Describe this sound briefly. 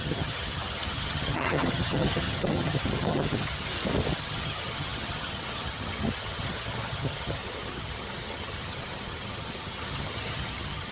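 Typhoon wind and heavy rain: a steady hiss of rain, with strong gusts buffeting the microphone.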